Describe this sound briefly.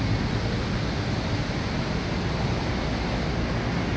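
Steady, even machinery and ventilation noise filling a kayak rotomoulding factory floor, with no distinct knocks or tones standing out.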